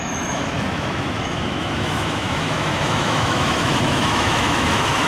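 Heavy dump truck approaching on the road, its diesel engine and tyre noise a steady rumble that grows louder throughout.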